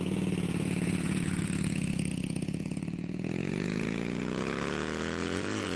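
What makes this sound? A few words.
motorcycle engine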